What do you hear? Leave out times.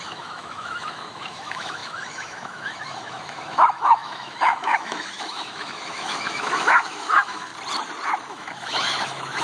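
Yorkshire terriers barking and yipping excitedly in repeated short bursts while chasing a remote-control car.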